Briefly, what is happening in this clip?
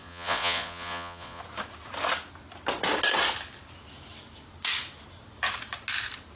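Dry lasagna noodles being snapped into pieces and laid in a baking dish: a series of sharp, brittle cracks at irregular intervals.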